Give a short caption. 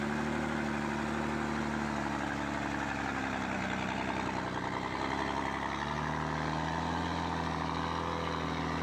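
Heavy log truck's diesel engine running steadily while hauling a load of logs heavy enough to lift the front wheels off the ground.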